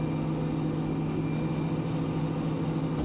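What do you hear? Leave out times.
Hydraulic circular sawmill running with a steady drone, its large blade sawing boards off a white pine cant.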